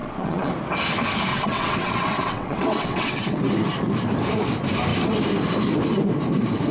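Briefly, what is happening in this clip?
Southeastern electric multiple-unit train running past close by along the platform.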